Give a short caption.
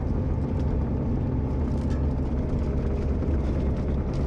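Bobcat E42 mini excavator's diesel engine running steadily under load as its arm and thumb drag uprooted trees through brush, with branches cracking and snapping along the way.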